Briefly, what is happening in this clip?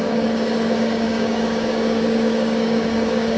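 Steady electrical mains hum from the dimmer-and-variac lamp test rig, two strong even tones with fainter ones above.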